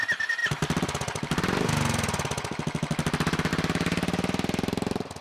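Royal Enfield Classic single-cylinder engine breathing through a Cobra Premium aftermarket silencer, thumping as the bike pulls away and accelerates. It comes in loud about half a second in and fades near the end as the bike moves off.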